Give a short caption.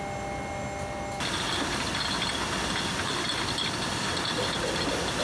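Brewery bottling-line machinery running.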